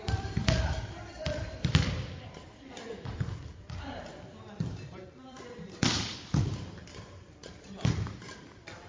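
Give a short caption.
Irregular sharp strikes and thuds of badminton play: rackets hitting shuttlecocks and feet landing on a wooden gym floor, with players' voices in the background.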